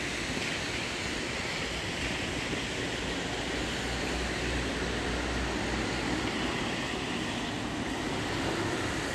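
Steady hiss of rain and car tyres on a wet street, with a low rumble from a car passing in the middle.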